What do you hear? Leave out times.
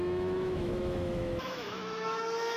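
Kawasaki Ninja ZX-10R's inline-four engine pulling hard at high speed.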